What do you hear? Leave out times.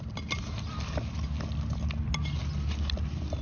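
Metal spoon stirring chopped vegetables in a glass bowl, with a steady low rumble and many small scrapes and clinks.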